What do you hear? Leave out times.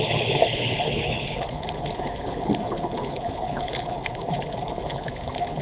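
Scuba diver breathing through a regulator underwater.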